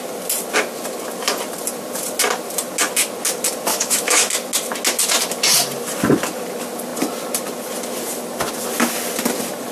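Screwdriver prying copper staples out of a cardboard box lid: a run of irregular sharp clicks and short scrapes, busiest around the middle.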